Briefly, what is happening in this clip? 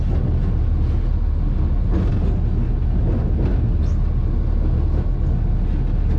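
Cummins HBI-600 naturally aspirated six-cylinder diesel of a 1949 GE diesel-electric locomotive, running steadily, heard from the cab. Scattered short clicks and knocks sound over it.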